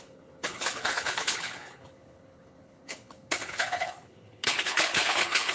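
Aluminium drink cans knocked over, clattering and rolling on a tile floor in three loud bouts, over the steady whine of a small electric motor.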